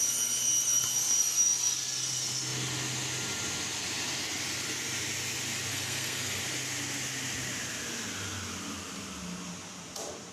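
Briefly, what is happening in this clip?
Sliding-table panel saw (Y 45-2) running steadily with a low hum.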